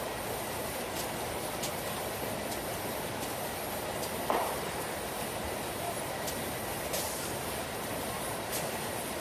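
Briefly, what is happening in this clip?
Automatic cartoning machine running: a steady mechanical clatter from the conveyor and carton-loading mechanism, with frequent light clicks, a few louder knocks, and a faint high steady whine.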